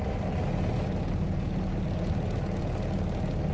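Old tandem truck's diesel engine idling steadily at about 800–900 rpm, heard from inside the cab, still cold just after a hard cold start at around 30 below.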